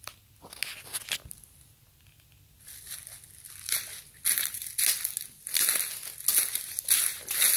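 Footsteps crunching through dry fallen leaves on a forest floor. There are a few light crunches at first, then a steady walking rhythm of louder crunches, about one every half second or so, from about three seconds in.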